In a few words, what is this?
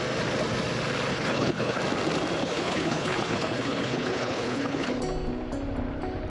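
motorcycle engine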